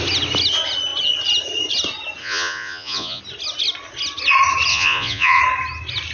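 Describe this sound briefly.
Small birds chirping in quick, repeated short high notes.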